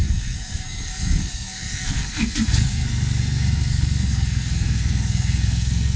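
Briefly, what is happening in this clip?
Diesel engine of a narrow wooden long-tail boat running under way.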